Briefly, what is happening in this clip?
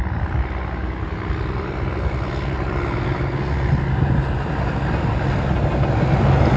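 Ski-Doo snowmobile engine running and revving, its pitch rising and falling several times, with a few abrupt breaks.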